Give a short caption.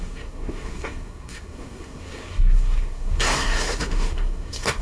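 Close-miked eating sounds: chicken wings pulled apart by hand and chewed, with scattered crunches and small wet clicks.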